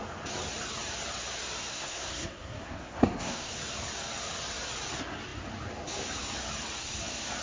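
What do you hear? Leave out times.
Carpet extraction wand running with steady suction.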